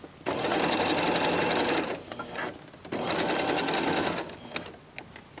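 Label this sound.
sewing machine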